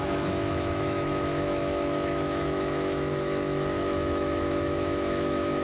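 Agaro 1800 W electric pressure washer running with the foam cannon spraying: a steady motor hum with a hiss of spray over it.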